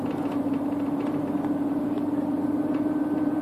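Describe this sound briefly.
Bus interior at cruising speed: the engine and drivetrain give a steady low drone over road and tyre noise.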